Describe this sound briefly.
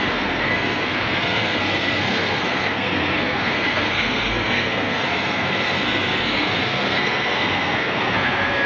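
Workshop machinery running with a steady, loud hiss and a faint high whine that steps in pitch a few times.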